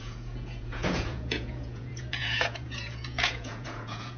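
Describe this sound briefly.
Metal spoon scraping and clinking against a ceramic plate while scooping up rice, in several short scrapes and sharp clinks.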